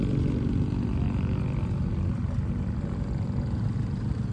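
Steady low rumble of motor vehicles climbing a steep hill: the car's engine and nearby motorcycles, mixed with wind on the microphone.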